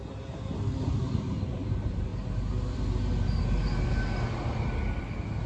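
Great Western Railway Hitachi Intercity Express Train running past a platform: its underfloor diesel engines run and its wheels rumble on the rails, growing louder about half a second in as the carriages draw alongside. A faint high whine rises from the wheels or brakes.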